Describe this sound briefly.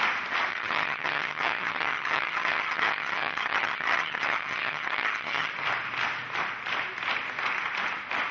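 Concert hall audience applauding. Through most of it the clapping falls into a steady, even beat.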